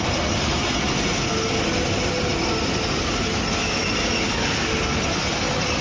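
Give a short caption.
Battery-powered ride-on toy jeep driving along, its small electric drive motors whining and its hard plastic wheels rolling on a tiled floor, a steady rumble.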